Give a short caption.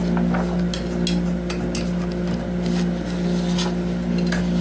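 Pen tip scratching and tapping on a paper card as characters and letters are written: a dense run of short scratches and ticks.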